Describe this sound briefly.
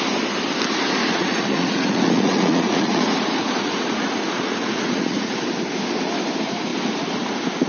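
Small sea waves breaking and washing up a sandy beach.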